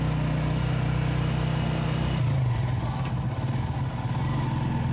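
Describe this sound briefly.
A motorcycle tricycle's engine running steadily under way.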